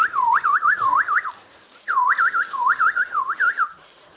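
Someone whistling a fast warbling run of swooping rising-and-falling notes, in three bursts, the second starting about two seconds in and the third near the end.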